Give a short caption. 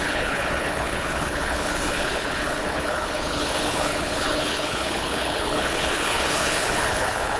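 Airbus A350-941's Rolls-Royce Trent XWB jet engines running loudly as the airliner rolls out after touchdown, a steady rushing noise with a hiss that sweeps up and down as the jet moves past.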